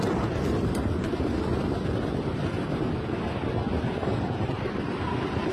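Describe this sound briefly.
Stock of fireworks going off in a burning fireworks shop.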